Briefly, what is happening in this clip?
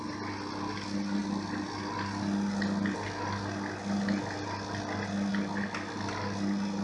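Electric stand mixer's motor running steadily as its dough hook kneads a stiff bread dough in a stainless-steel bowl.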